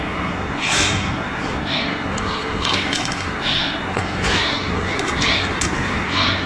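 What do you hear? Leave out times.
Steady low hum and hiss of background noise.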